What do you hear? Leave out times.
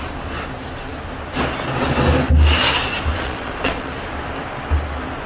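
Bread dough being mixed and squeezed by hand in a large bowl, still shaggy and not yet evenly combined: irregular rubbing and scraping of dough and hand against the bowl, with soft thumps.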